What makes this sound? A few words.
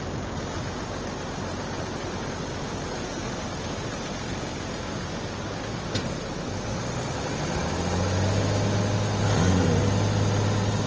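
engine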